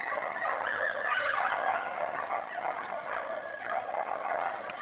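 A pack of hunting dogs yelping and baying at a distance, many short calls overlapping, as they trail a wild boar through the forest.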